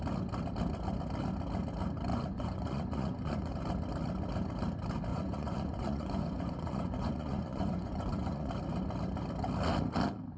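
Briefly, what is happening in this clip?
Ford 7.3 IDI V8 diesel cold start.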